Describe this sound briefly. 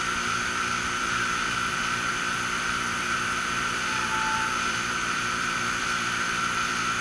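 Trane gas pack packaged unit running steadily in cooling mode: the condenser fan and compressor give an even, unchanging machine hum and whoosh.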